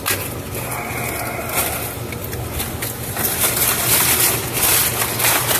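Hand pruning shears snipping and grape leaves rustling as clusters are cut from the vine. A sharp snip just after the start is the loudest sound; it is followed by light, irregular rustling and a second, softer snip near the end.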